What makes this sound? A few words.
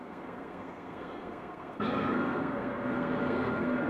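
steam whistle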